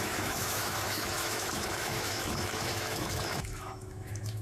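Fried onion-tomato masala sizzling and bubbling in a pan with the hot water just added to make the gravy, stirred with a ladle. The sizzle cuts off abruptly about three and a half seconds in, leaving only faint clicks.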